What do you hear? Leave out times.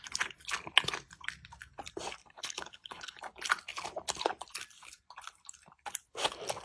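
A dog eating from a bowl: rapid, irregular wet clicks and crunches as it chews pieces of food and laps at the liquid, with a few short pauses.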